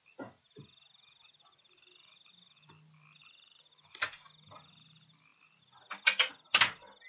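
A background animal chorus: a steady, high-pitched pulsing trill with a fainter low hum for a couple of seconds midway. Several short sharp sounds cut through it, the loudest two near the end.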